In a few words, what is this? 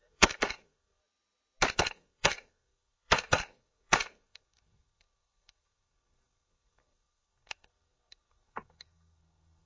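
gunshot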